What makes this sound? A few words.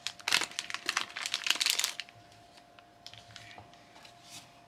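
plastic bag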